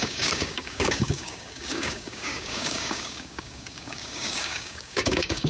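Scattered knocks, scraping and rattling from a red metal catch box with a wire-hinged lid being handled, with caught rice-field eels inside. The loudest clatter comes about four and a half seconds in.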